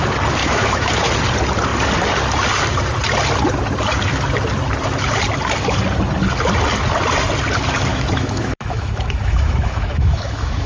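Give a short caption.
Waterfront marina ambience.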